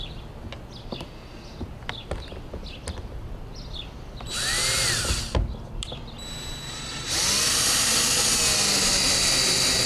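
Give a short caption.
Cordless drill driving screws through the fan's mounting flange into the RV roof: several runs of motor whine, each rising in pitch as it spins up.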